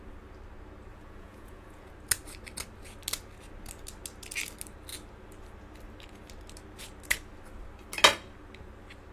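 Kitchen scissors snipping through crab leg shell, an uneven run of sharp clicks and crunchy snaps, the loudest about eight seconds in.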